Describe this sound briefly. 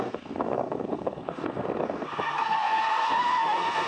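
Porsche 944 S2 drifting, its tyres squealing.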